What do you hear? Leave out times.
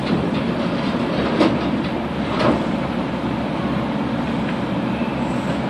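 Kobe City Subway 3000 series train running, heard from on board: a steady rumble of wheels on rail.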